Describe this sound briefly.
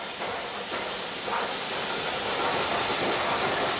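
Steam train heard from inside a carriage.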